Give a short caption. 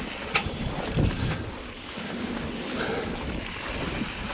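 Mountain bike riding down a rocky sandstone trail: wind buffeting the microphone over the rumble of tyres on rock and dirt.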